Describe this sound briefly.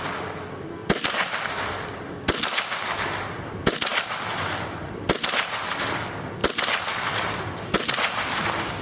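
KelTec PMR-30 pistol firing .22 Magnum (.22 WMR) rounds in slow, aimed fire.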